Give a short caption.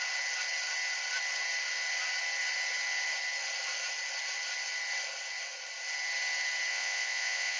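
Wood lathe running with a steady, high-pitched whine made of several level tones.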